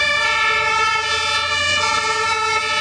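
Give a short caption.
Two-tone sirens of a fire brigade convoy and an ambulance, several horns each switching between a high and a low tone, overlapping out of step with one another, over the low rumble of road traffic.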